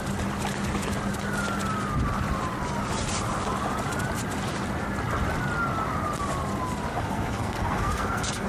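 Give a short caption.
A siren wailing.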